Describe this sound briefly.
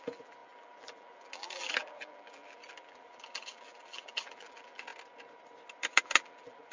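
Flat-pack furniture panels being handled and fitted together by hand.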